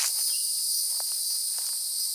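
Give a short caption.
Footsteps crunching on a dirt forest trail covered in dry leaf litter at a steady walking pace. Throughout, a steady high-pitched chorus of insects.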